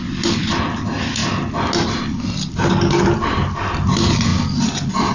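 Long metal spoon stirring thick besan kadhi in a steel kadhai, with several light clicks of the spoon against the pan.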